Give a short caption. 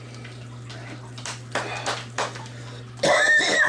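A man coughing from the burn of an extremely hot habanero sauce.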